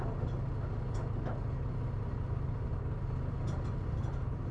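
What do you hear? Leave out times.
Semi truck's diesel engine idling steadily, a low even rumble, with faint scattered clicks and taps over it.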